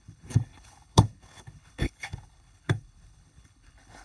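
Large square craft punch being pressed down on thick card, giving four sharp clacks, the loudest about a second in; the card is thick and hard to get the punch through.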